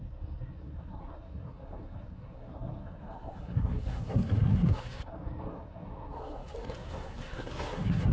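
Footsteps wading and sloshing through shallow river water, with wind buffeting the microphone as a steady low rumble; louder surges of splashing come about three and a half to four and a half seconds in and again near the end.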